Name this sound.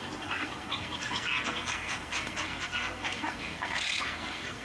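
stork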